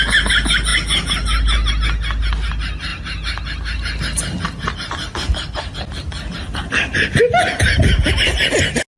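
A person laughing in a long run of quick repeated pulses, fading in the middle and growing louder again near the end before cutting off suddenly.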